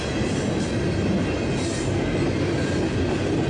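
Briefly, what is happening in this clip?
Freight cars of a Canadian Pacific freight train rolling past: a steady rumble of steel wheels on rail.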